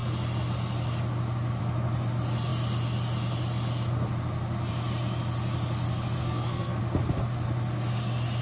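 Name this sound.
airbrush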